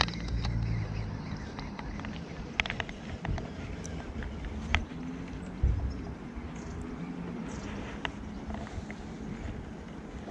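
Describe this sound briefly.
Low rumble of wind and rustling handling noise on a body-worn camera, with scattered light clicks and taps from a baitcasting rod and reel being worked.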